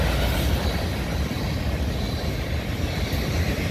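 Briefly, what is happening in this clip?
Freight cars of a long mixed freight train rolling steadily past, with a continuous rumble and clatter of wheels on rail. Wind is buffeting the microphone.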